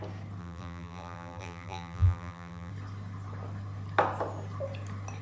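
A child drinking juice from a glass in a quiet room with a steady low hum: a single dull thump about halfway through and a short swallowing sip near the end.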